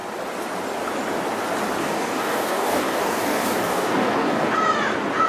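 Steady rush of a salmon creek's flowing water, with a bird calling twice, two short calls about four and a half seconds in.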